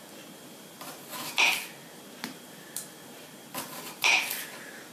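Kitchen knife cutting through a cucumber onto a wooden cutting board: two sharp chops about two and a half seconds apart, the second the loudest, with a few lighter taps of the blade between.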